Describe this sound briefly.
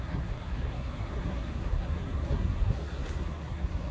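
Steady low outdoor rumble of wind on the microphone mixed with distant road traffic.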